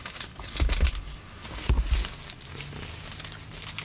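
Paper sandwich wrapper crinkling and rustling as a wrapped sub is handled and opened, with dull thumps about one and two seconds in.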